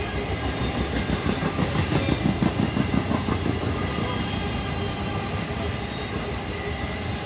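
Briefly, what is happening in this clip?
Intermodal freight train's cars rolling past, a steady run of wheel and rail noise.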